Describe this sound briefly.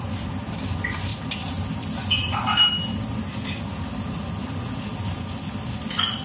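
Metal cooking pots being handled on a gas stove: a few short clinks and knocks of a steel steamer pot against the cooking pot, over a steady low rumble.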